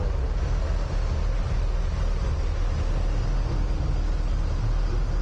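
Mercedes-Benz OH 1626 coach's rear-mounted diesel engine running as the bus moves slowly off: a loud, steady low rumble.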